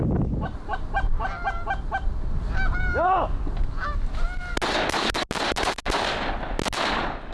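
Geese honking: a quick string of short honks about half a second in, then a few longer rising-and-falling honks. About four and a half seconds in, a loud rushing hiss of strong wind on the microphone takes over for a couple of seconds.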